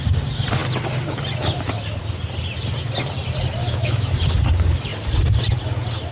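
Chickens clucking in the background: many short calls scattered throughout, over a steady low rumble.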